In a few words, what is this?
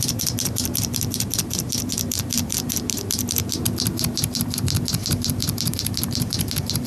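keyboard switch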